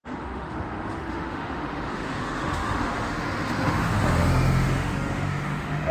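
Road traffic on a city street: a steady rush of passing vehicles with a motor vehicle's low engine hum growing louder in the second half, cutting off suddenly near the end.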